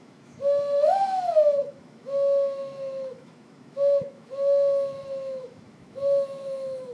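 Person imitating a mourning dove's cooing call: five hollow hooting notes, the first rising and then sliding down, the rest steady, each dropping off at its end.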